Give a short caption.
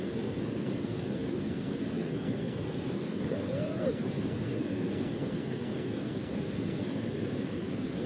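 Waterfall pouring into its plunge pool: a steady, unbroken rush of falling water with a deep, full tone.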